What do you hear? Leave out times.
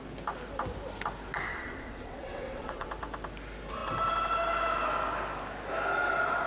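A table tennis ball bounced several times on the table before a serve, as a run of sharp separate clicks.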